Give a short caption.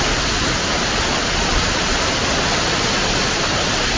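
Artificial rockwork waterfall: steady rush of falling water.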